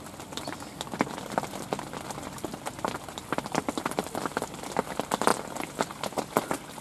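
Hail shower: hailstones striking the ground as many sharp, irregular ticks, growing denser toward the end.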